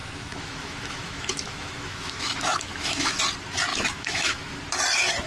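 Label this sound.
stirring spoon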